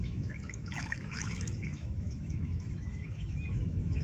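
A hand splashing and swishing through a shallow, muddy rainwater puddle. The splashing is strongest about half a second in, with scattered small drips around it and a steady low rumble underneath.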